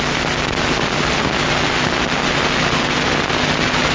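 Steady hiss and faint low hum of an old analog soundtrack, with a few scattered clicks, the loudest about two thirds of a second in.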